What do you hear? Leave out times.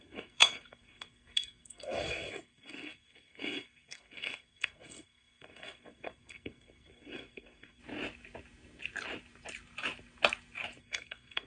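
Close-up crunching and chewing of crisp, sweetened corn cereal (French Toast Crunch), eaten a spoonful at a time: a dense, irregular run of sharp crunches.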